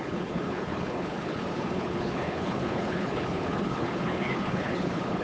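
Steady outdoor background noise, an even rushing wash, with a few faint short chirps about three and a half to four and a half seconds in.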